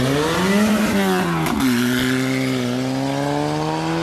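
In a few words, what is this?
race car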